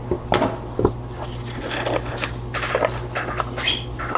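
Trading cards and plastic card holders being handled on a table: scattered light taps and soft rustling, with a sharper tap near the end, over a faint steady hum.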